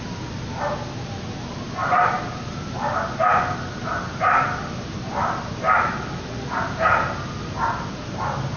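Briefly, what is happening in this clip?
A dog barking over and over, faint.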